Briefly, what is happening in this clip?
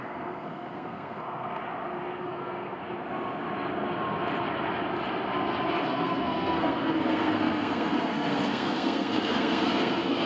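Four jet engines of an Airbus A340 passing low overhead on final approach.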